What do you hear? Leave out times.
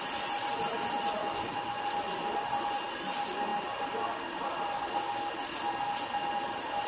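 Fiber laser marking machine running while its laser engraves a glass mirror's coating: a steady hiss with a steady mid-pitched hum, and short bursts of higher hiss now and then.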